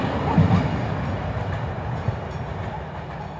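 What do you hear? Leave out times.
Passenger train rolling over a level crossing.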